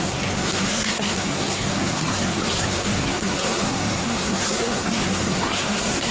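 Close-up eating sounds: fingers squishing rice and chicken-and-egg curry on a plate, with soft wet mouth chewing and small lip-smacking clicks scattered through. A faint steady hum runs underneath.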